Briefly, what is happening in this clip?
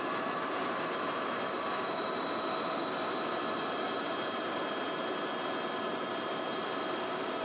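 Helicopter turbine engine and rotor noise in steady cruise, heard from inside the cabin: a steady rushing drone with a constant high whine laid over it.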